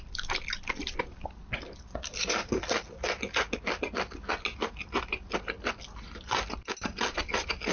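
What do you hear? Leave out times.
A person eating close to the microphone: dense, rapid wet chewing with crisp crunching bites, a mukbang-style stream of mouth sounds.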